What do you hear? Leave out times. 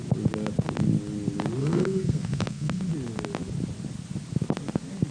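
Irregular light clicks and knocks from a handheld recording device being moved and handled.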